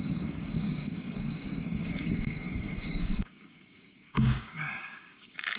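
Insects shrilling steadily in the evening woods over a crackling campfire, cut off about three and a half seconds in. A single loud knock follows about a second later, with a few lighter clicks near the end.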